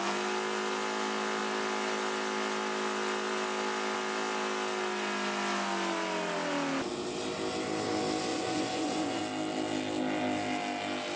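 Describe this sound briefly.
OS Sirius FR7, a seven-cylinder glow-plug four-stroke radial model aircraft engine, running at high speed.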